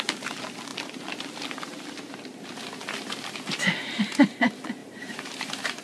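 Ferrets scrambling through a clear, ribbed plastic play tube, their claws pattering and scraping on the plastic in quick irregular clicks. A few louder knocks come in a quick run about four seconds in.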